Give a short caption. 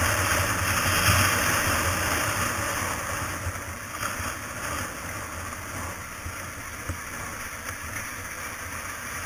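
Motorcycle engine running steadily at low road speed, mixed with road and wind noise on the bike-mounted camera's microphone.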